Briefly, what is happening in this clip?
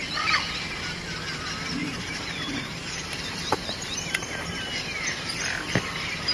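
Outdoor bird chorus: many short chirps and whistled calls from several small birds, scattered irregularly over a steady background hum of the marsh.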